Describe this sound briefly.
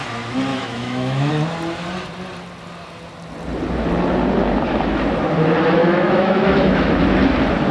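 Rally car engines revving hard as cars go through corners, one after another: the revs climb in steps through the gear changes, fall away under braking and rise again on the way out.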